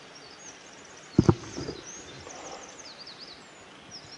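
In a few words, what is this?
songbird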